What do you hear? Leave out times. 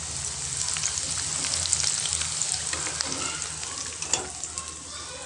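Slit green chillies deep-frying in hot oil in a kadai, sizzling and crackling as they are stirred with a steel slotted spoon, fried until crisp and golden.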